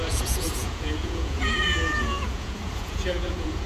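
A cat meowing: one drawn-out, high meow about halfway through, dipping in pitch at its end, and a fainter short call near the end, over a steady low rumble.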